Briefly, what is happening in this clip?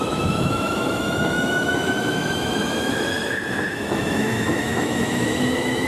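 Keikyu New 1000 series electric train pulling out of the station.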